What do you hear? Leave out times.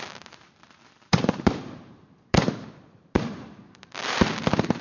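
Consumer aerial fireworks going off in rapid succession: repeated sharp bursts, each trailing off in crackle.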